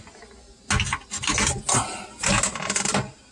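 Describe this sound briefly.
Hammer striking a screwdriver held in a garbage disposal's dishwasher inlet to knock out the plastic knockout plug.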